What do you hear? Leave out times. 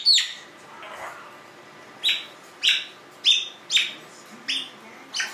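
Congo African grey parrot calling.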